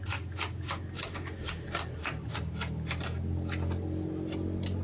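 A deck of tarot cards shuffled by hand, overhand: a quick run of light card slaps about three a second, thinning out after about three seconds.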